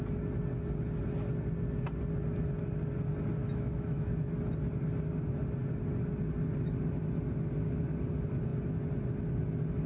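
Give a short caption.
Steady cabin drone of an Airbus A330-300 in the climb, heard from a window seat beside the wing: the turbofan engines and rushing airflow, with a constant low hum under the noise.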